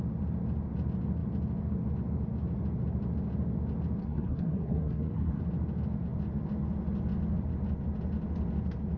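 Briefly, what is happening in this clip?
Interior noise of a diesel multiple-unit express train running at speed: a steady rumble from the engine and the wheels on the rails.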